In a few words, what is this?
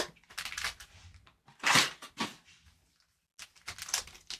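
card pack wrapper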